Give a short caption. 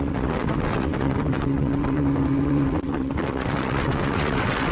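Small motorboat underway at speed: the engine runs with a steady hum under wind on the microphone and water rushing past the hull.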